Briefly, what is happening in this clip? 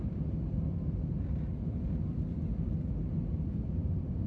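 Steady low roar inside a jet airliner's cabin as it climbs after takeoff: engine and airflow noise heard through the fuselage, with a faint steady hum beneath it.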